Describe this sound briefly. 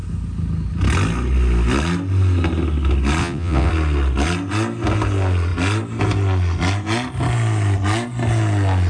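Skoda Octavia A5 TSI petrol engine through a split aftermarket exhaust with Akrapovic tips, revved hard in quick repeated blips, each rising and falling, with sharp pops and cracks between them.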